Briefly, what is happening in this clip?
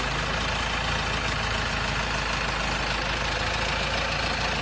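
Forklift engine running steadily while it lifts a heavy crate into a shipping container.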